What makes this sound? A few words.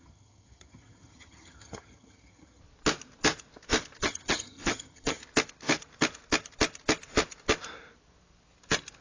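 cracks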